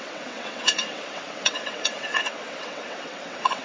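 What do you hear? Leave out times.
Steady rush of surf on the beach.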